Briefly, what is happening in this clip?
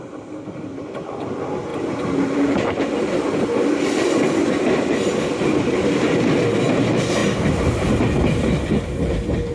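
Toyohashi Railway 1800 series electric train approaching and passing close by.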